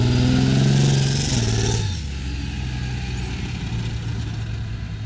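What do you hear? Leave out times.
Compound-turbo Cummins diesel mud truck running hard, its engine note climbing and dropping several times as it accelerates and lets off.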